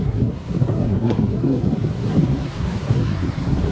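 Wind buffeting the camera microphone: a low, gusting rumble that rises and falls.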